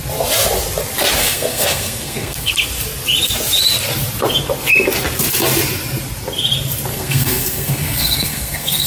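Ducklings peeping softly: about ten short, high peeps spread out with gaps, over light rustling and clicking of hay.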